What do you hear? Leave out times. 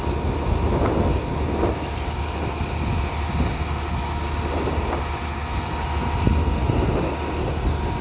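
Engine of a flatbed crane truck running steadily, with a faint steady whine over it, while its truck-mounted knuckle-boom crane holds a load.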